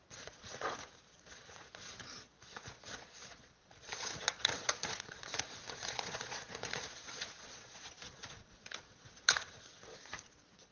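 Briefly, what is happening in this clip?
Handling noise close to the microphone.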